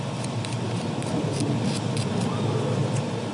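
Quick short strokes of a mini nail file (emery board) rasping the plastic edge of a press-on nail tip, about three a second, stopping shortly before the end. This is the cuticle end of an oversized press-on being filed down to fit the nail.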